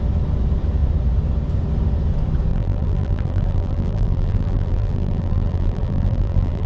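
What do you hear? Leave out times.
Volvo FH 460 truck's 13-litre six-cylinder diesel and road noise while driving, a steady low drone.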